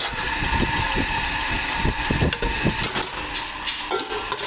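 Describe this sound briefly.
Stainless steel utensil workshop noise: machinery running steadily under a frequent clatter of metallic clicks and knocks from steel bowls and a flywheel power press.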